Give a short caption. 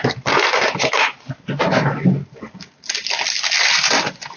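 Hockey card packs being torn open by hand.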